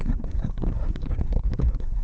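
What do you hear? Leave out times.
Heavy wind buffeting the microphone: a loud, continuous low rumble with irregular gusty thumps.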